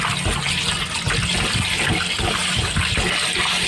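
Kitchen tap running into a bowl of sliced green papaya, with irregular splashes as a hand rubs and stirs the pieces to wash them.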